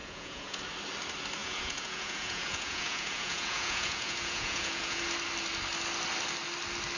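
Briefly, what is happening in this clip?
KATO N-gauge model train running on layout track: a steady whirr from the motor under the hiss and rattle of the wheels on the rails.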